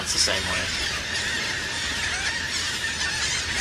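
Dense chorus of many terns calling at a nesting colony, a continuous overlapping wash of short shrill calls at moderate-low level. Faint voices talk briefly near the start.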